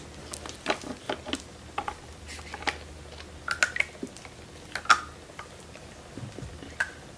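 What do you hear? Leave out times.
A thin plastic water bottle crinkling and clicking in the hands as it is drunk from, in scattered short crackles and clicks.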